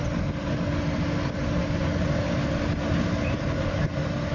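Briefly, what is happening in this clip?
AVR Puma 4.0 self-propelled potato harvester at work lifting potatoes: its diesel engine and harvesting machinery running steadily at working load.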